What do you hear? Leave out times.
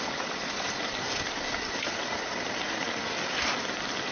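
Steady hiss of tomato and pepper sauce simmering in a cast iron skillet on a Coleman camp stove, with a few faint clicks scattered through it.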